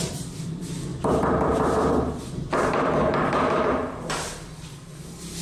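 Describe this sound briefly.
Hammer striking the wooden cushion rail of a snooker table, tapping down the new cloth and its staples.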